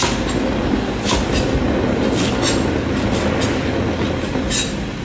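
Knife chopping spring onions on a wooden cutting board: sharp chops on the board roughly once a second, over a steady low hum.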